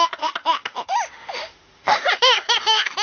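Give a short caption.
A 10-month-old baby laughing in repeated bouts, with short coughs from another person between them. The coughing is what sets off the baby's laughter.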